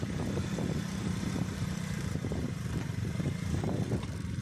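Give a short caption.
Small motorcycle engine running as it rides off towing a trailer-mounted diesel engine.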